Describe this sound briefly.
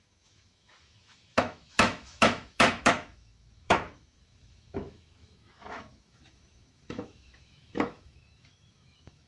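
Hammer striking a wooden frame to knock its joints together.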